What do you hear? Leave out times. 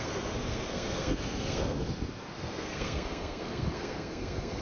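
Surf breaking on a rocky shore, a steady rush of waves, with wind rumbling on the microphone.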